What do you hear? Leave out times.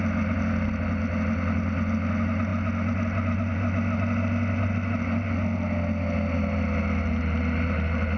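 BMW S1000R's inline-four engine running steadily at low revs on light throttle, heard onboard, its pitch drifting only slightly as the bike rolls along at low speed.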